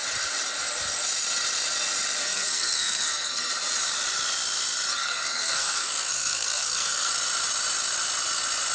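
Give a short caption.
Handheld angle grinder with a cutting disc running loud and steady as it cuts a groove into a masonry floor.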